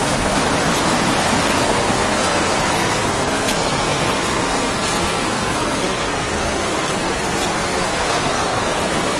Riverside walking past waterfalls
Walking on rocky/shingle ground besides a small rushing river climaxing at a waterfall then walking back. Recorded near the Sgwd Yr Eira Waterfall in Wales, UK. Recorded with a Zoom H5 with an MSH-6 stereo mic on a calm winter afternoon.
crashing-water, field-recording, first-person, game-design, nature, pov, rapids, river, riverside, riverside-walk, rushing-water, stream, uk, Wales, walk, walking, water, waterfall